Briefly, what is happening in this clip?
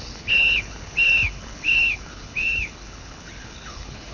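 Birds calling over a steady hiss of outdoor ambience.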